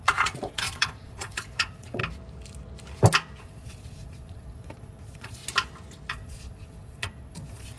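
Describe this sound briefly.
A 1/4-inch torque wrench ratcheting and clicking as the oil pump pickup bolts are tightened to 89 inch-pounds: scattered metallic clicks and ticks, some in quick clusters.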